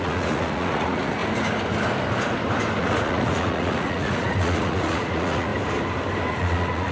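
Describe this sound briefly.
Loaded double-stack intermodal well cars rolling past close by: the steady noise of steel wheels on rail, with repeated clicks from the wheels.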